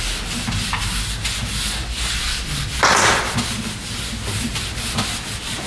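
A whiteboard being wiped with an eraser: a run of rubbing strokes across the board, with one short, louder swipe a little past halfway.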